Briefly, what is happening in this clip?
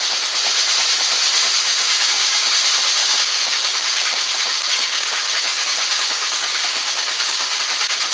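Steam-hauled passenger train running steadily along the line, heard from an open carriage window: a continuous loud rushing hiss of passing air and running gear, with no distinct beats.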